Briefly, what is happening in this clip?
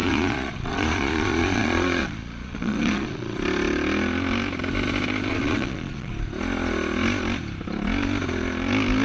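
Racing ATV engine revving up and down over and over as it is ridden hard.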